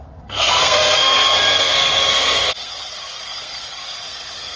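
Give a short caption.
Cordless portable band saw cutting through a steel beam: motor whine with the blade grinding on steel.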